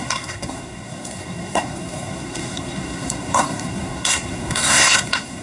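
Steel spoon knocking and scraping against a steel pan and a stainless-steel mixer jar as thick cooked chutney is spooned across: a few sharp metal clinks and a longer scrape about five seconds in.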